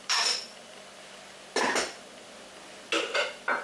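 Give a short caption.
Sharp clinks and knocks of kitchen containers set down and picked up on a counter, a metal salt shaker and a glass spice jar.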